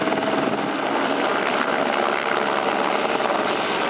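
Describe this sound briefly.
Helicopter running.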